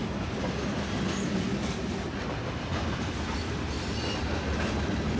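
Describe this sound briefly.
Freight cars of a long mixed freight train (covered hoppers, tank cars and boxcars) rolling steadily past, a continuous rumble and clatter of steel wheels on the rails.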